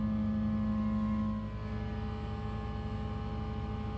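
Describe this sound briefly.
A steady mechanical hum made of several held tones.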